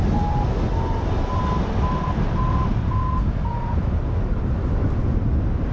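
Paragliding variometer beeping about twice a second, its pitch rising over the first few beeps and dipping slightly before the beeps stop about four seconds in: the climb tone that signals the glider is going up. Heavy wind noise on the microphone underneath.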